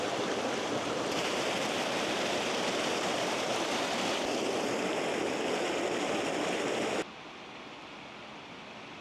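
Mountain stream rushing and splashing over boulders in small cascades, a steady full water noise. About seven seconds in it drops suddenly to a much fainter steady hiss.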